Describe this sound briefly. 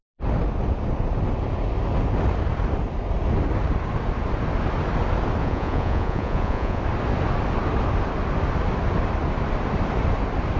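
Motorcycle riding sounds from a KTM 390 Adventure: its single-cylinder engine running steadily at low speed, with other traffic around.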